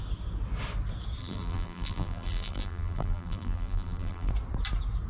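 Scattered light clicks and short rustles of speaker wire and small crimp connectors being handled and worked by hand, over a low background rumble.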